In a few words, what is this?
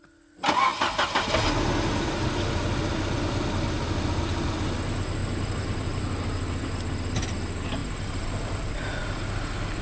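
car engine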